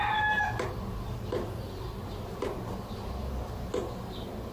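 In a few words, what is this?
rifle scope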